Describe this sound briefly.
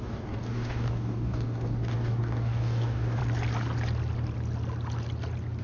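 A boat's engine drones low and steady.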